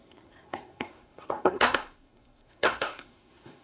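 Metal teaspoon scraping and clinking against a small glass jar as miso paste is scooped out, then against a small pan as the paste is put in. A run of short clicks and scrapes, loudest about one and a half seconds in, with another burst about a second later.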